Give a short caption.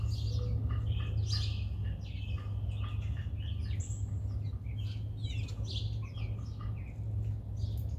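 Wild birds chirping and calling again and again, many short calls, over a steady low hum.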